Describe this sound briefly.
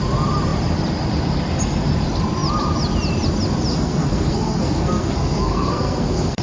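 Outdoor ambience: a steady high insect buzz over a low, even background rumble.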